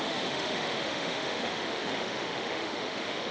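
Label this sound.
ocean waves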